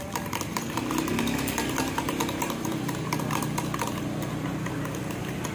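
Metal spoon clicking and scraping quickly against a small bowl, stirring a raw egg and MSG together to dissolve it. From about half a second in, a steady low motor drone runs in the background.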